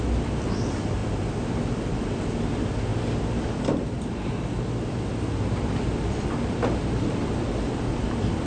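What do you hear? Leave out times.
Steady low rumble of room background noise, with a few scattered soft knocks and clicks.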